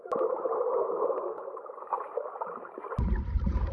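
Pool water sloshing and splashing around a camera held at the water's surface, heard muffled. About three seconds in it changes abruptly to a deep underwater rumble.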